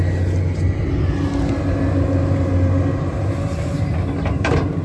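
Excavator's diesel engine running steadily with a low hum as it backfills a trench, with a brief knock near the end.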